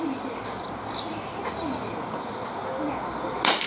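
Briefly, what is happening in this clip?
A pigeon cooing low and small birds chirping.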